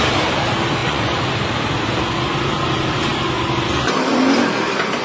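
Steady motor-vehicle engine and street noise, with a low hum that cuts off about four seconds in.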